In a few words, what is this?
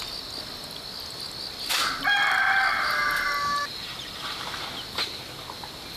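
rooster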